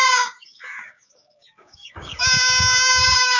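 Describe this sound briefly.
Sojat goats bleating.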